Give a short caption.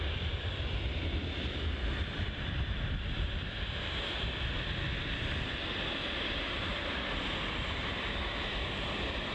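Jet airliner engines running steadily at low taxi power. Early on a Boeing 737-300 rolls on the far runway.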